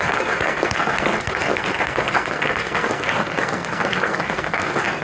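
Audience applauding: many people clapping at once, easing off a little toward the end.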